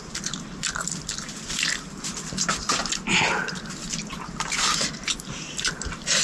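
A person biting and chewing food close to the microphone: irregular small wet clicks and smacks of the mouth.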